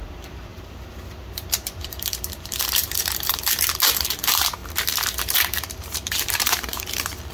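Foil wrapper of a football trading-card pack crinkling and tearing as it is opened by hand: a run of sharp crackles that thickens from about three seconds in.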